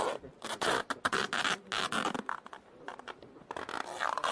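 Adhesive tape being pulled off the roll in a series of quick ripping pulls and wound around a person's wrists to bind them, with a pause of about a second and a half before a last pull near the end.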